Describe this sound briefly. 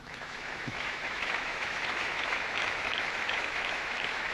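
Audience applauding, faint.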